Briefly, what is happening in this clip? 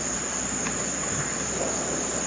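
A high, steady insect chorus, typical of crickets in summer grass, with a few faint clicks over it.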